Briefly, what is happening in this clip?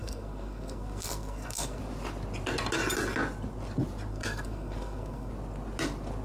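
Spoons and forks clinking and scraping on plates and bowls, with chewing.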